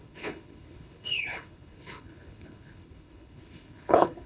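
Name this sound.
nail polish bottle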